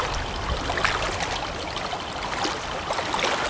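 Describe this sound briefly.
River water splashing and trickling as an excavator bucket dips into the river and lifts out with water streaming off it.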